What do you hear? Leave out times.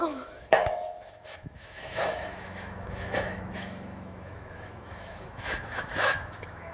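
Scattered knocks and thumps.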